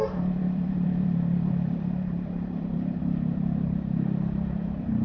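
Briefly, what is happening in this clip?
Yamaha XSR155's single-cylinder engine running under way, its note dropping and picking up again a few times.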